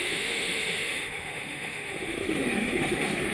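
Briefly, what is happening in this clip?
Scuba diver breathing through a regulator underwater.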